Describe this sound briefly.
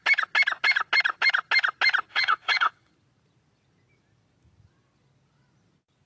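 Grey francolin calling.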